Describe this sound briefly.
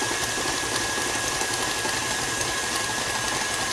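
KitchenAid Classic stand mixer's motor running with the whisk whipping in the steel bowl, steady and loud.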